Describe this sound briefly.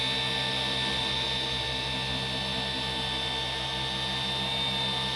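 Cordless Milwaukee dual-action polisher running steadily at high speed, its motor giving a constant high whine as the pad works over a truck's painted hood.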